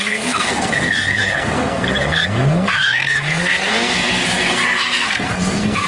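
Turbocharged Toyota AE86 Corolla's engine revving hard in a burnout, its rear tyres spinning and squealing on the tarmac. The revs climb and fall several times, with a sharp drop about two and a half seconds in.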